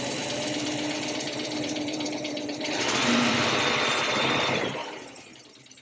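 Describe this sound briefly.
DACTEM alternator test bench driving a rebuilt Bosch 12 V 110 A alternator during its self-excitation test.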